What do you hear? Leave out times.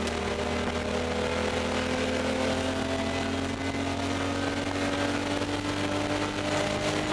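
Inside the cabin of a BMW E30 race car, its straight-six engine runs under racing load.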